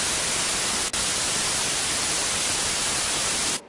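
Loud, even static hiss in the audio signal, swamping everything else, with one momentary break about a second in, cutting off suddenly near the end.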